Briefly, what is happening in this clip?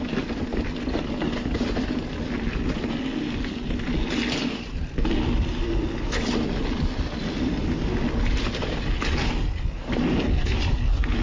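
Santa Cruz Hightower 29er mountain bike descending a rough, wet trail at speed: continuous tyre and wind noise on the handlebar camera, with the bike rattling and knocking over the ground.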